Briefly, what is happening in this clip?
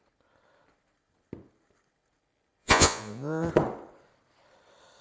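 Upholstery staple gun firing 6 mm staples into a motorcycle seat.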